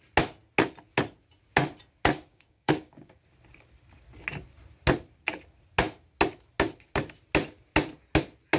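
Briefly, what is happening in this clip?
Large knife chopping dried fish on a round wooden chopping block.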